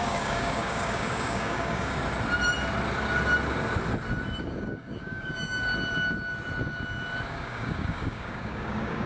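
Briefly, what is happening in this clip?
Diesel buses moving off at close range.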